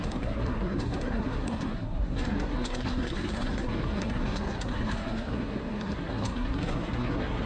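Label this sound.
mountain bike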